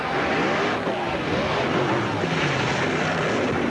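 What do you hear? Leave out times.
Track sound of two nitro funny cars racing and crashing: a loud, continuous din of engine noise with crowd voices mixed in.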